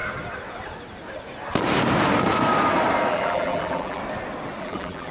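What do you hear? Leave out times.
Aerial firework shells bursting.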